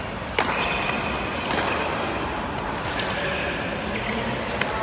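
Badminton rackets striking a shuttlecock in a rally: several sharp hits a second or more apart, the loudest about half a second in. Short squeaks of court shoes on the floor sound between the hits, over a steady background hum.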